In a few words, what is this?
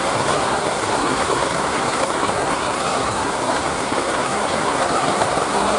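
rain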